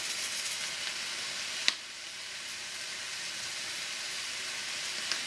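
Chicken and seasonings sizzling steadily in a frying pan on the stove, with a single sharp click about one and a half seconds in.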